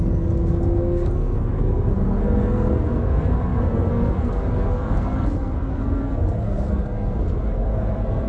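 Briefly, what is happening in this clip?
A 2013 Audi TT RS's turbocharged five-cylinder engine pulling hard at high speed, heard from inside the cabin over heavy road and wind rumble.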